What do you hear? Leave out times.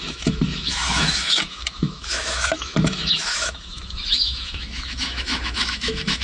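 Rapid, repeated scraping strokes during food preparation.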